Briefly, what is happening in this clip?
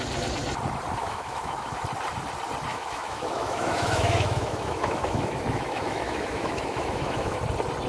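Street traffic: vehicle engines running and passing at a road junction.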